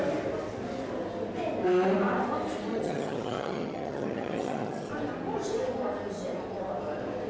Ville Nouvelle, Tunis, Tunesien - tunis, hotel africa, foyer
Inside the foyer of a hotel. The sound of people entering and leaving the hall, luggage being moved as well as telephones and keys.
international city scapes - social ambiences and topographic field recordings
5 May 2012, 10:00